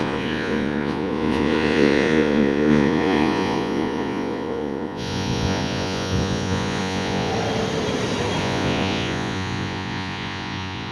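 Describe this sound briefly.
Intermodal freight train's container and trailer cars rolling past, their wheels clattering over the rails with a steady squealing tone.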